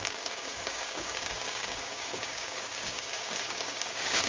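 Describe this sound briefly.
Sliced beef searing in hot oil in a frying pan: a steady sizzle full of fine crackling.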